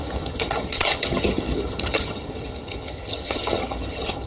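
Clear plastic packaging bag crinkling and rustling as folded t-shirts are handled and slid out of it, with a sharp crackle about a second in.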